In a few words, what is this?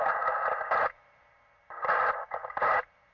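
radio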